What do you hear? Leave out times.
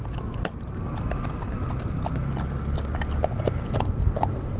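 A Kelpie–German Shepherd mix dog chewing and crunching raw food up close.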